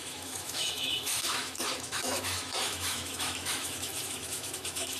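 A steel spoon clinking and scraping against a frying pan while stirring fish curry, with four sharp clinks in quick succession about a second and a half to three seconds in.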